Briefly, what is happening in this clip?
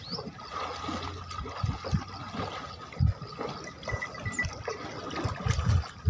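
Water buffaloes wading through shallow muddy water, with trickling and sloshing and the odd low splash.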